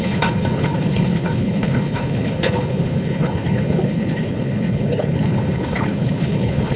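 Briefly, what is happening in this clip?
Wooden spoon stirring food frying in a pot.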